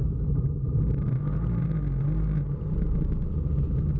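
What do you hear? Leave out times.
Jet ski engine running steadily.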